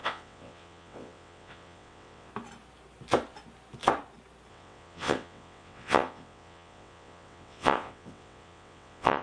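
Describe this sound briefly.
Kitchen knife coarsely chopping green chili peppers on a wooden cutting board.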